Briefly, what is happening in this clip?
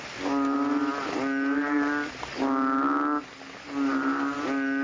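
Kintel frog (banded bullfrog) calling over and over.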